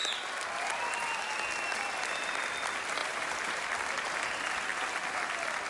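Large theatre audience applauding, many hands clapping steadily, with a few long high tones sounding over the clapping.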